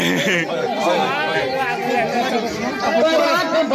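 Several people talking over one another, a busy chatter of voices close by.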